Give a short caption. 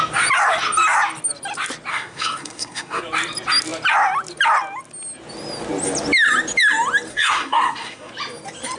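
Golden retriever puppies yipping, whimpering and giving short barks in quick succession.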